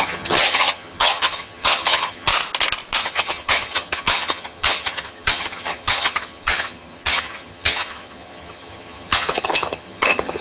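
Claw hammer repeatedly smashing the sheet-metal chassis of a car stereo head unit on concrete paving. Sharp metallic strikes come about two to three a second, stop for over a second near the end, then two quick blows follow.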